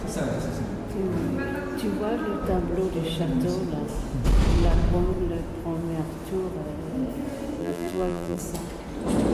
Maintenon, France - Maintenon station
In the wide hall of the Maintenon station. It's a small city but huge train center, as it's quite near from Paris. The main door creaks since 30 years !
29 July 2016, ~19:00